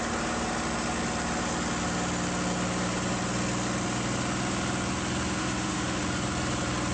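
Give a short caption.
Packard Merlin V-1650-7 V12 of a P-51D Mustang in aerobatic flight, heard from inside the cockpit as a steady engine drone mixed with wind and airframe noise.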